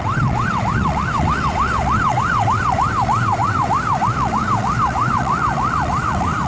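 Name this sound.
siren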